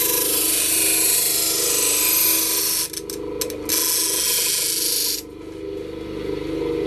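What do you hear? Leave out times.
Soviet IE-9701 bench grinder motor running with a steady hum while a kitchen knife blade is ground against its abrasive wheel.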